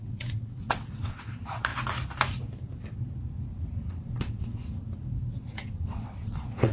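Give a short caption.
Pages of a thick sticker book being turned by hand: light paper ticks and crinkles as sheets are lifted.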